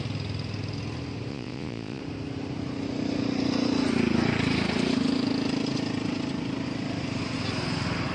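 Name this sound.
vehicle engine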